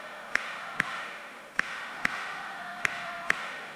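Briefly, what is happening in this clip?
Rhythmic handclapping in pairs.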